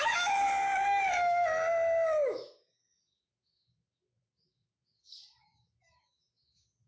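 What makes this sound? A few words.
human voice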